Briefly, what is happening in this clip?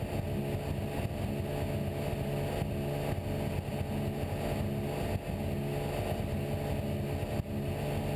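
Porsche 911 GT3 R race car's flat-six engine running, heard from inside the car, at fairly steady revs.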